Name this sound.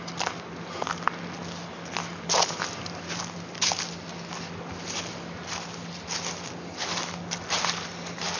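footsteps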